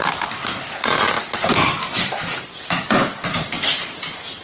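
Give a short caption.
Maltese and golden retriever play-wrestling.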